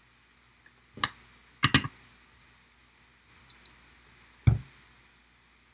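Metal helping-hands soldering stand being picked up and set down on a wooden workbench: sharp clacks about a second in and a quick double clack at two seconds, a couple of faint ticks, then the loudest, heavier thump a little under five seconds in.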